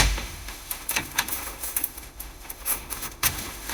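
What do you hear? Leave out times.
Light metal jingling and scattered clicks.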